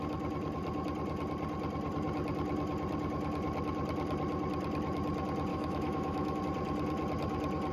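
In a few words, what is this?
sewing machine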